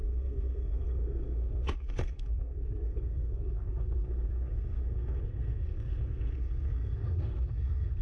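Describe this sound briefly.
Heavy, steady wind rumble buffeting the camera's microphone during a bike ride, mixed with road and tyre noise, with a few light clicks.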